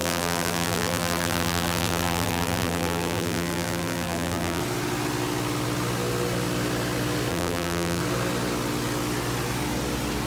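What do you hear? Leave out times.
Viking aircraft engine and propeller running steadily at about 2,700 rpm, heard from inside the cockpit.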